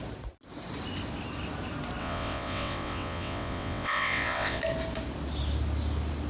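A single sharp clink of a utensil or dish against glassware about halfway through, then a smaller tap, over faint room tone with faint bird chirps.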